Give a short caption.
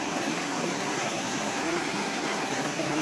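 Richpeace 166 multi-head quilting and embroidery machine running, its row of needle heads stitching leather. A loud, steady mechanical noise with a constant low hum.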